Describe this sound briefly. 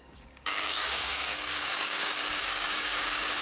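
A few light handling clicks.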